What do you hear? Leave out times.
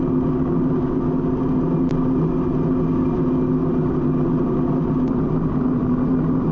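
Harley-Davidson's V-twin engine cruising at a steady highway speed, its pitch holding constant, over a constant rush of wind and road noise.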